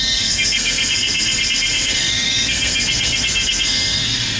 Lane 水上, Puli Township - Cicadas sound
Hot weather, Cicadas sound
Zoom H2n MS+XY